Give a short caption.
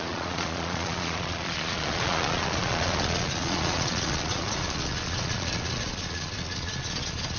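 An early-1970s Dodge Challenger's engine running as the car drives up a wet street, growing louder as it approaches, with tyre hiss on the wet road.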